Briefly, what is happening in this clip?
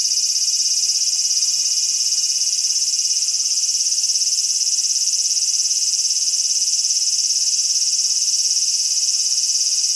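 Cicada singing.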